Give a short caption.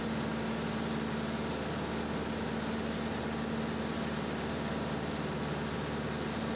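Cessna 140's four-cylinder engine and propeller running steadily in flight, heard from inside the cabin: a loud, even drone with a strong constant hum that does not change.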